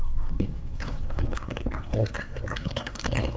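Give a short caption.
French bulldog biting and chewing a slice of raw cucumber: a run of crisp, wet crunches.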